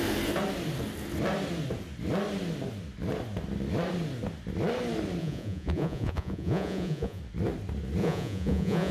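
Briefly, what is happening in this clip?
BMW S1000RR (2019) inline-four engine breathing through an Akrapovic silencer.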